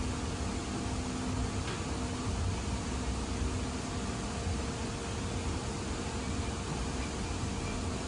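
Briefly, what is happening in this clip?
Inside a Siemens LRV4 light-rail car as it runs: a steady low rumble from the wheels and track under a constant hum.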